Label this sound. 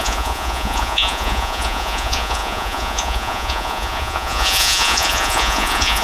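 frying oil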